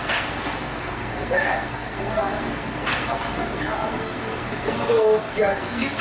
永盛公園, Sanchong Dist., New Taipei City - in the Park
in the Park, Removal packing, Traffic Sound, There came the sound of small factories nearby
Sony Hi-MD MZ-RH1 +Sony ECM-MS907
New Taipei City, Taiwan, 10 February